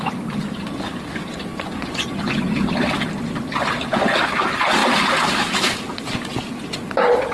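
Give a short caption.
A dog wading and pawing in shallow water in an inflatable paddling pool, splashing in several surges.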